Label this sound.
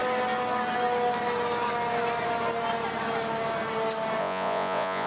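siren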